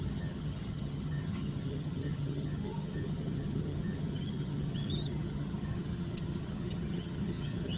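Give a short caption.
A steady high insect drone, with short rising chirps from small birds scattered through it and a low rumble underneath.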